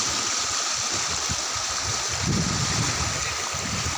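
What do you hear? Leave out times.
Muddy flash-flood water rushing steadily over sandy ground, a continuous rushing noise.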